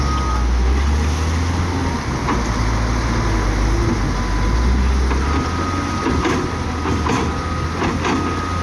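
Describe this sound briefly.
Heavy diesel engines running under load as a wheel loader tips and pats down crushed stone in a dump truck's body.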